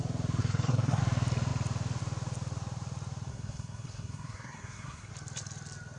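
A motor vehicle's engine passing by: a steady low drone that swells to its loudest about a second in, then slowly fades.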